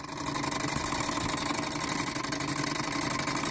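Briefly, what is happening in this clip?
Spring-wound clockwork of a Peerless fire alarm call box and a Bliss Gamewell punch register running while the box sends its code 424, a steady mechanical whir of gears.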